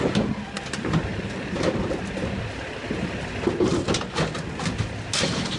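Heavy wrecker trucks' engines running steadily under load as their cables drag an overturned 18-wheeler's trailer upright, with scattered snaps, cracks and pops from the straining, tearing trailer body. The loudest crack comes about five seconds in.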